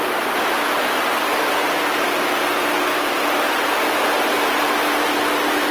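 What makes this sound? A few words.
machinery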